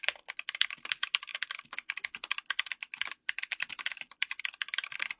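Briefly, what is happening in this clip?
Fast typing on a 60% mechanical keyboard with Zeal Clickiez 40g switches on an FR4 plate in an aluminium case, with doubleshot ABS keycaps: rapid irregular key clacks.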